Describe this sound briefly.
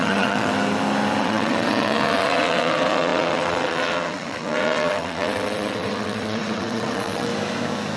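Engines of several skid-plate race cars running hard around an asphalt track, their pitches rising and falling as the cars accelerate and back off.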